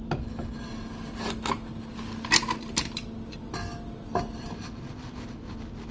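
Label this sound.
trowel scraping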